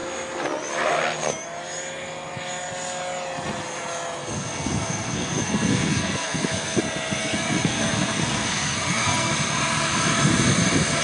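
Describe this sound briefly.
HK600 radio-controlled helicopter flying aerobatics: its rotor and motor whine swoops up and down in pitch again and again with the manoeuvres.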